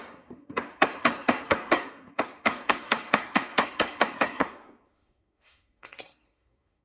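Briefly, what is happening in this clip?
Rapid hammer blows on the steel rear fender lip of a Mazda RX-7 FC, beating a rolled-in fender lip back out to its original shape.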